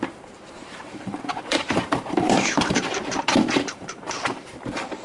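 Recycled-plastic Trixie Capri 1 pet carrier being handled and swung about: rustling broken by a string of sharp plastic clacks and knocks, loudest about one and a half to three and a half seconds in.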